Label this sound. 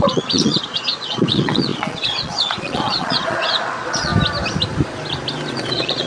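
chicken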